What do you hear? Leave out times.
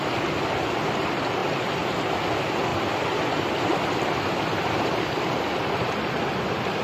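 Steady rush of a shallow stream's running water, an even noise that holds constant throughout.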